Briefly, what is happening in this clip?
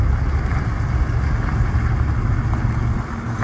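Diesel engine of a 2016 Peterbilt 579 day-cab tractor driving on dirt.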